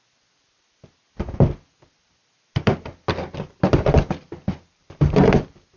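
Handling noise from fitting shoulder straps onto a backpack electrostatic sprayer's hollow plastic tank: a few separate clusters of thunks and rustles as the strap webbing and clips are pulled and knocked against the tank.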